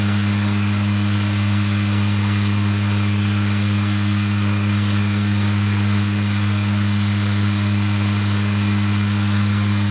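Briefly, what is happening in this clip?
Steady in-flight drone of a C-27J Spartan's two Rolls-Royce AE2100 turboprops and six-blade propellers, heard from inside the aircraft in cruise.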